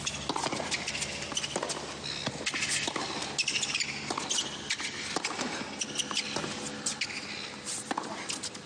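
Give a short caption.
Tennis rally on a hard court: a serve.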